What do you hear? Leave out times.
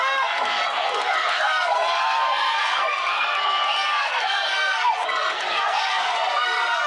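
Many spectators shouting and cheering runners on.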